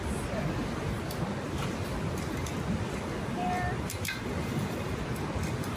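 Steady rushing of a nearby river, with a few sharp metal-on-metal clicks as the cooking grate is set onto the charcoal grill with tongs: once at the start and twice about three and a half seconds in.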